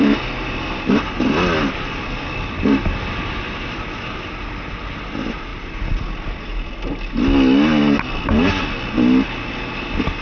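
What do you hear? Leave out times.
Dirt bike engine revving up and down in short bursts of throttle, with clatter and knocks from the bike over rocks.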